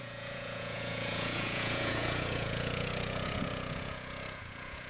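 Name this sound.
ATV engine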